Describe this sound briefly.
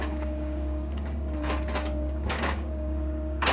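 Mini excavator's diesel engine running steadily, heard from inside the cab. A hydraulic whine comes and goes as the boom and thumb are worked.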